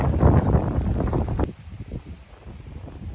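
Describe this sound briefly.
Wind buffeting the microphone in a loud, gusting rumble.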